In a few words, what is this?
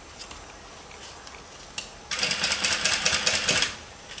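sewing machine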